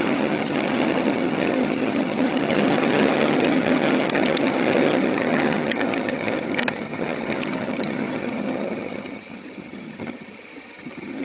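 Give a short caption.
Hurricane-force wind blowing hard across the microphone, a steady rushing noise with rain spatter and waves breaking on a rock breakwall.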